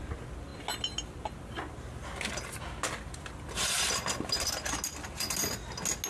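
Light metallic clinks and rattles of the steel chain and threaded steel rod of an Andersen No Sway weight-distribution hitch as a red bushing is fitted onto the rod, with a short scraping rasp a little past the middle.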